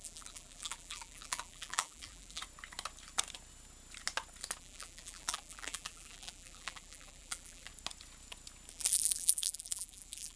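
A dog crunching and chewing on a hard candy cane, biting chips off it in irregular crisp crunches. Near the end there is a brief burst of rustling.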